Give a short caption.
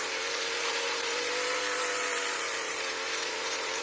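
Petrol brush cutter fitted with a cultivator attachment, its engine running at high revs while the rotating tines dig into dry soil.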